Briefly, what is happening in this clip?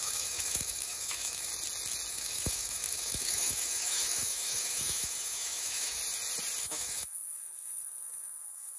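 Sliced onions frying in hot oil in a wok, a soft sizzle that builds.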